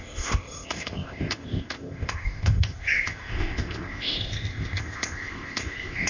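A crow cawing, once about two and a half seconds in and again near the end, over scattered sharp clicks.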